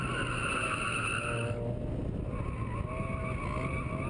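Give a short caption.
Turbocharged Honda D16 four-cylinder engine driven hard. Its pitch climbs under acceleration and drops back at each gear change or braking point, several times over, over a steady rush of wind and road noise.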